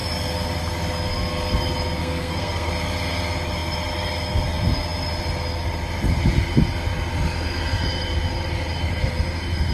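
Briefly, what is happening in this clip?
Tugboat's diesel engines running with a steady low rumble and a held hum as it passes, with a few sudden low thumps along the way.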